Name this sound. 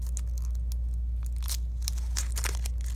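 wrapper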